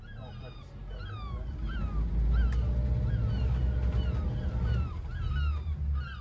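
Twin Yamaha outboard engines rumbling as the boat is driven on the joystick. The rumble swells about one and a half seconds in and eases near the end. Short, falling, high-pitched calls repeat a few times a second throughout.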